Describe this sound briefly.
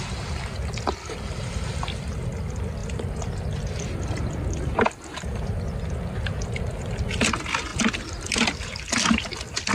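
Hands squelching and sloshing through thick wet mud and muddy water.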